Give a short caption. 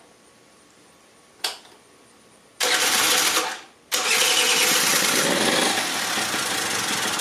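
1986 Honda Spree's 49cc two-stroke single-cylinder engine being started, after a few light clicks.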